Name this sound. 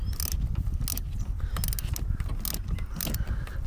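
ratchet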